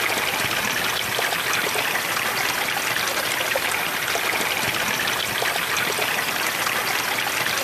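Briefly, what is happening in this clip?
Waterfall pouring over rock into a pool: a steady rush of splashing water, mostly hiss with little low rumble.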